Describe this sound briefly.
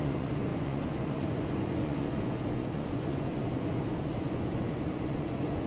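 Inside the cab of a 2016 Kenworth T680 semi truck cruising on the highway: its Paccar MX13 diesel engine drones steadily, mixed with road noise.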